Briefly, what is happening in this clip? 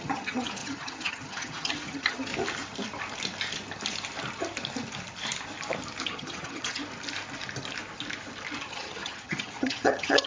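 Three-week-old puppies lapping and slurping soft weaning food from a shared steel feeding dish: a steady wet smacking full of small clicks.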